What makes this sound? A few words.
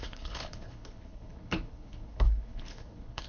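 trading cards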